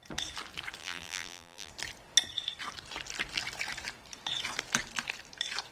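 Thick saltfish fritter batter being stirred in a glass bowl: wet stirring sounds with the utensil clicking and scraping irregularly against the glass.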